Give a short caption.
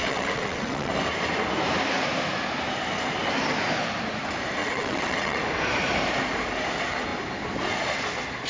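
Great Western Railway Intercity Express Train passing close at speed over a level crossing, its wheels clacking over the rails with a steady rumble and brief squeals.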